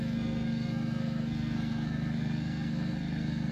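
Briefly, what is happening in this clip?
Wooden passenger launch's engine running steadily under way, a low even hum that grows gradually louder as the boat draws near.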